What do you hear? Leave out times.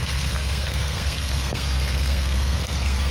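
Steady rain falling, with a constant low rumble underneath and a few sharp drip taps.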